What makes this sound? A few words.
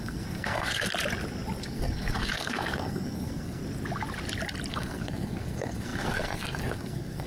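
water splashing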